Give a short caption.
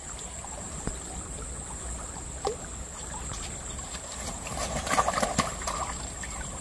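Shallow stream water trickling steadily.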